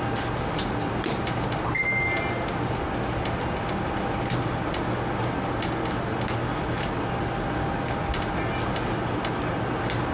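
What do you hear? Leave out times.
Trading cards being handled and shuffled in gloved hands.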